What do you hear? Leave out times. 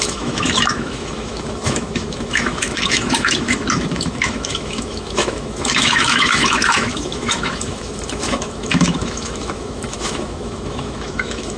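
Light scattered clicks and knocks of handling.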